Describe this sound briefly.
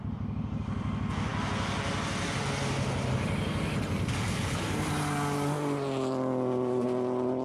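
Peugeot 208 Rally4 rally cars' turbocharged three-cylinder engines at high revs as the cars power through bends and pass.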